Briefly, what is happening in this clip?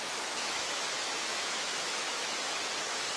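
Waterfall.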